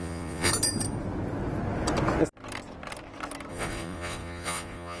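Light metallic clicks and clinks of a ring spanner and a brake-pipe nut being threaded onto a brake master cylinder, with a brighter ringing clink about a second in. The sound drops out abruptly about two and a half seconds in, and light ticks follow.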